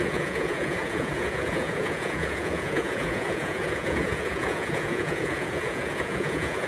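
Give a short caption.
Small waterfall: muddy stream water pouring steadily over a rock lip and splashing into a pool.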